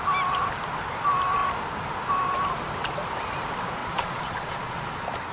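Distant birds calling faintly over a steady background hiss: a couple of short arched calls right at the start, then three short, even calls about a second apart.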